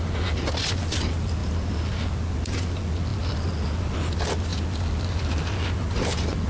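Craft knife slicing through printed card stock on a cutting mat in a few brief scratchy strokes, with one sharp click about two and a half seconds in. A low steady hum runs underneath.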